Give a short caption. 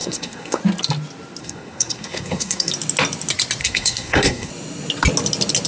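Fork beating eggs in a bowl: quick clicks of the metal tines against the bowl. Scattered clinks and handling noises come first.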